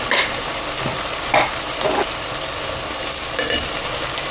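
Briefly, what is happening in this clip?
Onion-tomato masala frying and sizzling in oil in a nonstick pan, with scattered clicks and scrapes of a spatula and spoon stirring against the pan.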